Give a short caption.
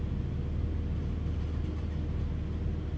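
Cabin sound of a 2016 New Flyer XDE60 articulated diesel-electric hybrid bus running.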